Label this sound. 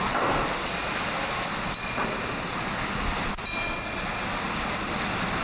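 water fountain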